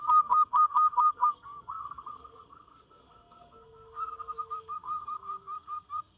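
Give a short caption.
Zebra dove (perkutut) cooing.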